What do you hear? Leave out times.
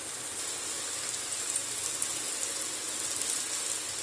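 Steady low sizzling hiss from vegetables frying in oil in a kadhai, with a few faint soft taps as soaked poha is tipped in from a bowl.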